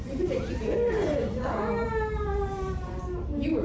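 A high-pitched voice making wavering, drawn-out sounds, then one long held note that slowly falls in pitch, about halfway through.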